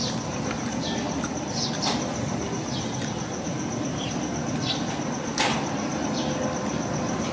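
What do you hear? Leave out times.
Outdoor ambience.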